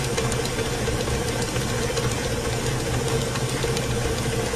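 Stand mixer running steadily with its paddle attachment, creaming butter and sweetener: an even motor hum.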